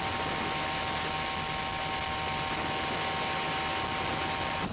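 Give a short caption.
Ultralight's 16 hp paramotor engine running steadily with a steady whine, heard from on board with wind rushing over the microphone.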